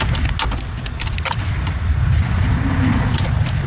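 Rapid, irregular metallic clicks of a long-handled socket wrench working the cylinder head bolts during torquing, over a low rumble.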